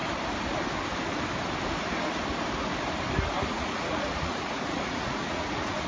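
Firehole River rushing through rapids around a stone bridge pier: a steady wash of water noise.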